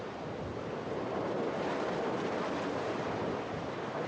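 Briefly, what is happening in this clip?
Ocean surf breaking and rushing in rough water, with wind buffeting the microphone.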